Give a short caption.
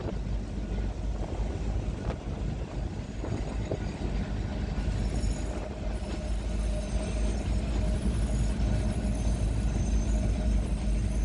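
Blackpool open-top boat tram running at speed along the track: a steady rumble and hum from the electric tram, with wind on the microphone.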